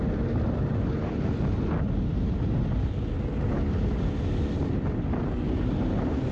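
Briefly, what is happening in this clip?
Dirt bike engine accelerating up through the gears.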